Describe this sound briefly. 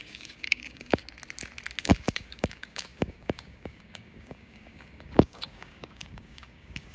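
Handling noise from a handheld camera being carried and swung about: irregular clicks, knocks and rustling against the microphone.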